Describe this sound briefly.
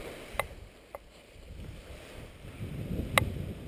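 Nylon paraglider wing rustling and crumpling in swells as it is gathered up by hand, with many scattered sharp clicks and knocks.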